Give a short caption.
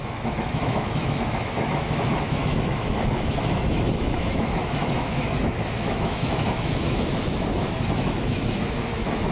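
N700A Shinkansen train running into the platform and braking to a stop.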